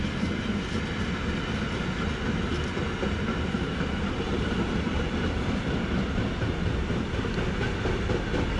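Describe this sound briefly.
A train approaching and running past on the station tracks.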